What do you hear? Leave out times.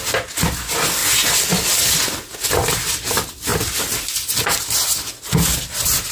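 Paper towel and plastic gloves rustling and crinkling irregularly as raw pork ribs are patted and rubbed dry.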